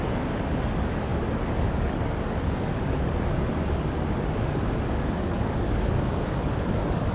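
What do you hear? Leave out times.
Waterfall water rushing: a loud, steady, even rush with no breaks.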